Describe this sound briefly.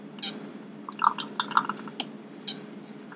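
Wacaco Nanopresso's hand piston pump being worked at a steady pace, each stroke a faint clicking squelch, as it forces hot water through the coffee to pull an espresso shot.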